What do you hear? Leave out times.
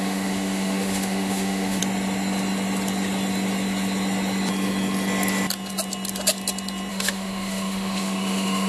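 Steady hum of a freezer separator machine running. Scattered light clicks and scrapes come from a plastic separator card prying a frozen phone frame off its screen. The hum dips and comes back a few times.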